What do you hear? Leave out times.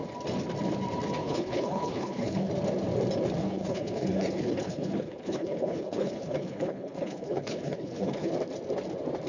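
Narrow-gauge steam train in motion, heard from an open carriage: a steady rattle and clatter of the wooden carriage and its wheels running on the track.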